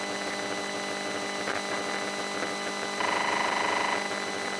Electromagnetic field recorded inside a gsm antenna machinery. Communications are encrypted and impossible to decode only with a small recorder.
Court-St.-Étienne, Belgium, 16 March, 12:05